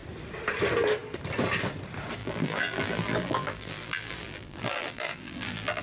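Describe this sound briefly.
Metal barbecue grill parts clinking and clattering as they are pulled from their packaging and set down, with a few pieces ringing briefly, and plastic wrap crinkling between the knocks.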